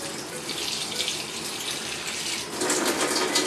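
Kitchen tap running into the sink, water splashing steadily and growing louder and fuller for about the last second and a half.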